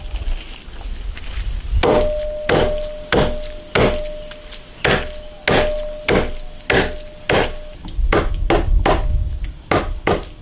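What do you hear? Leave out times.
Cleaver chopping raw pork fat on a thick wooden chopping block.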